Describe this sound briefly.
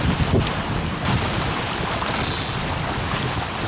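Wind buffeting the microphone over the rush and splash of water along the hull of a small sailing dinghy under way.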